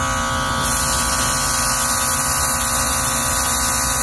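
Cordless portable touch-up spray gun's small motor running with a steady buzz; about a second in the trigger opens and a steady hiss of air and coating spraying onto a tile joins it.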